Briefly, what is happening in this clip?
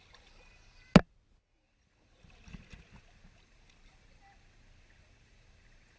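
Kayak on a river: low, steady water and paddling noise with a couple of soft knocks, and a faint steady high tone underneath.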